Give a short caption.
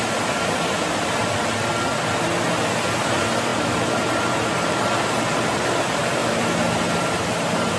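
CT160BT85 ride-on floor scrubber running its scrub brushes and vacuum: a steady machine hum with a constant high whine, growing slightly fainter as it drives away.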